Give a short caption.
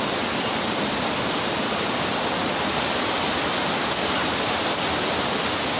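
Wild songbird singing.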